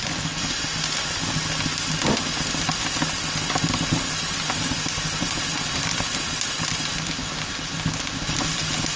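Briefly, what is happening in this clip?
Wood fire of split birch logs burning in a fireplace, crackling with frequent sharp, irregular pops over a steady hiss.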